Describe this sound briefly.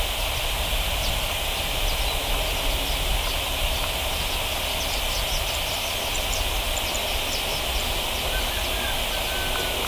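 Outdoor ambience: a steady high-pitched hiss over a low rumble.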